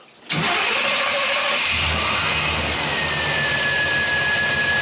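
Old Chevrolet Silverado R10's carbureted small-block V8 starting about half a second in and running steadily. It is firing again on a replacement distributor, the old distributor having been the cause of its lost spark. A steady high whine joins in about three seconds in.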